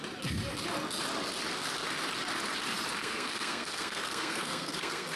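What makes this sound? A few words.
applause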